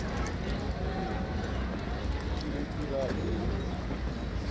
Binuaral recording of the general atmosphere.
Den Haag, Netherlands